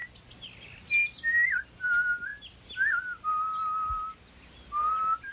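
Whistled bird-like tune of pure held notes that slide and warble between them, stepping down in pitch through the middle and rising again near the end.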